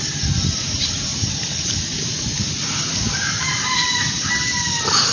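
A rooster crows faintly, one long call a little past halfway through. Underneath runs a low rustle of chili plant leaves and stems being handled.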